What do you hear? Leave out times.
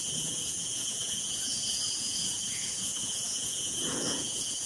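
Night insects trilling steadily in several high-pitched layers, one of them pulsing rapidly.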